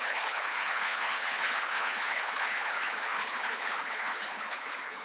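Large audience applauding: dense, steady clapping that dies away near the end.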